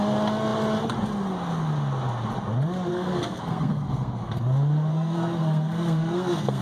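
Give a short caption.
Supercharged Scion FR-S's 2.0-litre flat-four engine, heard from inside the cabin.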